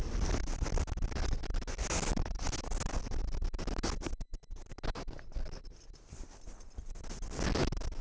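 Loud scraping and rubbing right on the microphone of a body-worn camera as a climber moves against granite. The sound cuts out briefly several times.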